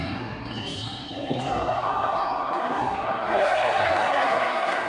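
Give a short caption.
Basketball game on a wooden sports-hall court: the ball being dribbled and sneakers squeaking as play moves up the court.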